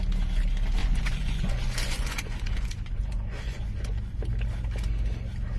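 A man eating a burger inside a car cabin: soft chewing and biting noises with the paper wrapper crinkling now and then, over a low steady hum.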